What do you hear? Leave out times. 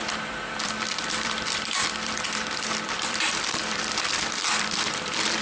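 Plastic packaging bags (a clear zip-lock bag and a pink anti-static bubble bag) crinkling and rustling as they are handled.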